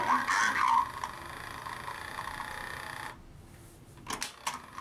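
The talking voice unit of a vintage G.I. Joe Troubleshooter toy, run off a battery while it is being repaired, plays back its recorded voice over the hum of its small motor. About three seconds in it cuts off suddenly. A couple of sharp clicks follow, and the voice starts again near the end.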